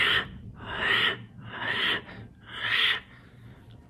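A person breathing out hard four times, about once a second, close to the microphone.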